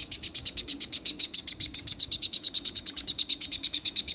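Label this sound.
parrot chick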